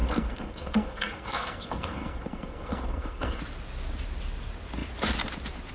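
Whole roast turkey being torn apart by hand: faint, scattered crackles and clicks of meat and skin as the leg is pulled away, with a sharper click just over half a second in and a short louder scrape as a table knife works at the carcass near the end.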